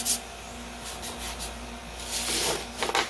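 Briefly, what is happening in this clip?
Soft chalk pastel scraping across paper and fingertips rubbing the pastel into it: a steady scratchy rubbing made of many short strokes.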